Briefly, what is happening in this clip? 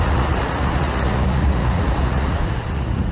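Ocean surf breaking and washing up the beach in long surges, with strong wind buffeting the microphone and giving a heavy low rumble.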